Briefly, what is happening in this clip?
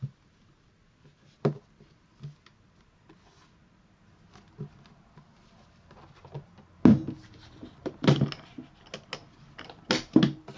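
Hard plastic food storage container handled up close: scattered sharp clicks, taps and knocks of its plastic body and lid, with the rustle of its cardboard label insert being taken off.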